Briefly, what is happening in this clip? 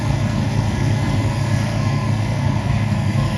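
Bizon Z056 Super combine harvester with its SW-400 six-cylinder diesel engine running steadily under load while it cuts and threshes wheat.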